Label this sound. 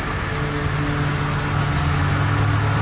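engine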